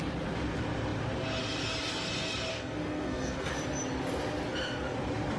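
Class 742 diesel locomotive running at low speed as it eases up to couple onto a failed electric locomotive, its diesel engine giving a steady low drone. About one and a half seconds in comes a high squeal lasting about a second.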